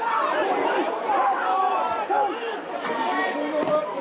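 Football stadium crowd: many voices talking and shouting over one another, with a couple of short sharp knocks near the end.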